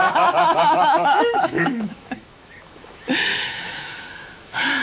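A woman and a man laughing together, loud and wavering for about two seconds, then dying away into two shorter breathy laughs.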